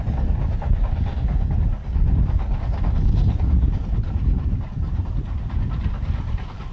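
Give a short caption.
A steam locomotive working a train of coaches past, its exhaust and the running of the train heard as a continuous rumble that rises and falls.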